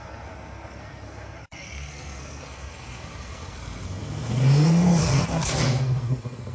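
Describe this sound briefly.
Steady road traffic running.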